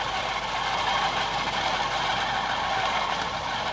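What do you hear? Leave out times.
Tractor engine running steadily under load while driving a manure spreader that flings solid manure out the back. The mechanical running sound is constant, with a thin steady whine.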